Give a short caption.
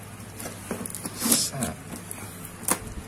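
Hands tearing and peeling packing tape and plastic wrap off a cardboard shoebox.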